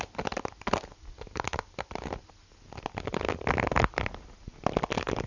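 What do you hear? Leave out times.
Plastic bristles of a paddle hairbrush being scratched and rubbed close to the microphone. It comes in bursts of rapid, crackly clicks with short quieter gaps between them.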